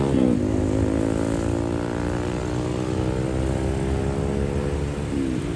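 Street traffic with a motorbike engine running close by, its pitch dipping briefly about half a second in and again near the end.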